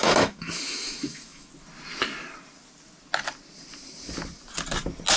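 Sharp clicks and taps of hands handling parts inside an opened iMac: a quick cluster of loud clicks at the start, then a few single clicks over soft handling noise.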